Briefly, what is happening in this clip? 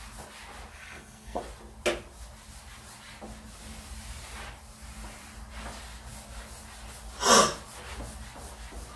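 A whiteboard eraser being rubbed over a whiteboard, wiping off marker writing in repeated soft strokes.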